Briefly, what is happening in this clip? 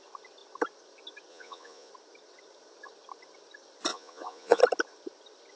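Sharp clicks of a computer mouse and keyboard while text is selected and copied.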